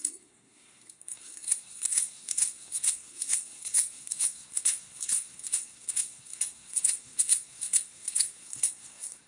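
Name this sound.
rolling pin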